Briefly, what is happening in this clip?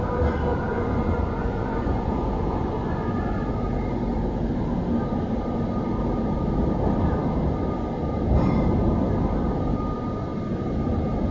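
Metro train running in a tunnel, heard from inside the carriage.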